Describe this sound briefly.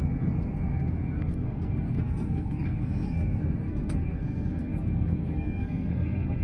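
Inside a Mark 4 coach of an InterCity 225 train running at speed on electrified main line: a steady low rumble of wheels on rail, with a thin steady high whine over it and a few faint clicks.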